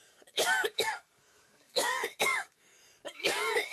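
A woman coughing hard: three bouts of two harsh, voiced coughs each, coming about every second and a half.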